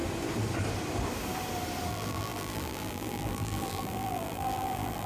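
Odakyu 2000 series commuter train running, heard from inside the front car: a steady low rumble with a thin, steady motor whine joining it about one and a half seconds in.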